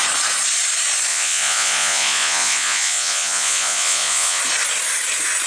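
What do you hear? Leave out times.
Vapor Rino 145 PSI dry vapor steam cleaner jetting steam through its nozzle in a steady loud hiss, with a bristle brush attachment scrubbing a golf cart wheel.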